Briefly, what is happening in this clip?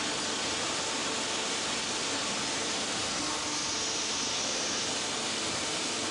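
Steady hum of workshop machinery, with several held tones under a dense noise.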